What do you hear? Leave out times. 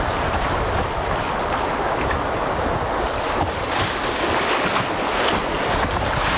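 Rushing whitewater of river rapids around a kayak, with wind buffeting the microphone and paddle blades splashing.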